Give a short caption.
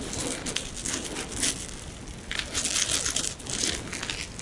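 Damp fingertips working foam cleanser into a lather over a bearded face.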